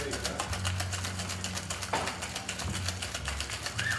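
Ice rattling inside a metal cocktail shaker as it is shaken hard: a rapid, even rattle of many strokes a second.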